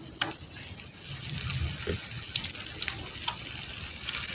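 Hot spiced oil sizzling and crackling in a frying pan as halved boiled eggs are laid into it one by one. The sizzle grows louder about one and a half seconds in, with scattered pops.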